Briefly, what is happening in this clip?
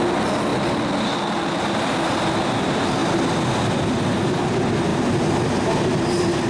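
SNCF BB 26000-series electric locomotive and its night-train coaches running along an underground station platform: a steady loud rumble and hum with wheel squeals and clicks over the rails.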